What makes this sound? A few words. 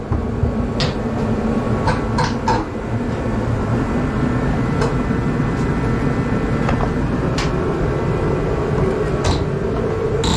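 hammer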